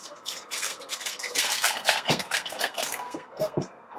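Hands crinkling and rustling a small packet in quick, crisp bursts. There are dull knocks about two seconds in and again near the end.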